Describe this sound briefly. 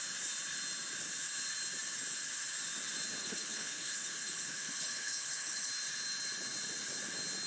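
Learjet 25's number-one engine, a General Electric CJ610 turbojet, running with a steady high whine.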